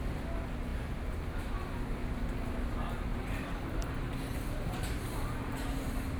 聚葉里, Zhongshan District - In the Street
Walking through the small streets, Binaural recordings, Zoom H4n+ Soundman OKM II
Taipei City, Taiwan